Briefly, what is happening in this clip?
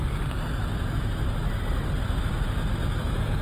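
Steady low engine rumble.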